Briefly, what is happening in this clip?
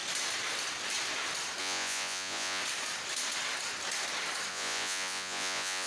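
Dense, steady clatter of power looms running, a continuous rapid ticking with no pauses.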